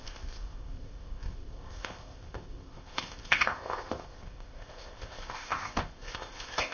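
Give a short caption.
Hockey card box being opened and handled: packaging tearing and crinkling, with irregular sharp clicks and taps as cards in hard plastic holders are moved about.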